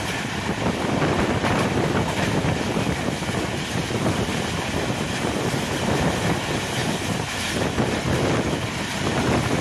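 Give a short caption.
Passenger train's wheels running at speed over the track, heard at an open coach window: a steady rush of rail and wind noise with irregular clacks as the wheels cross rail joints.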